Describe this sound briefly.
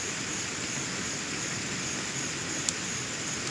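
Steady night chorus of crickets and other insects, a high continuous trill over a low hiss, with a couple of single sharp pops from the campfire.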